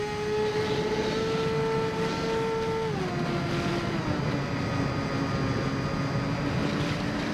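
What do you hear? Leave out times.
Electric motor and propeller of a Firebird Stratos RC airplane, heard from the plane's onboard camera: a steady whine over a rush of air.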